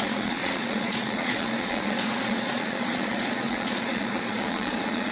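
Mustard and cumin seeds sizzling in hot oil, with a few sharp pops scattered through, over a steady low hum.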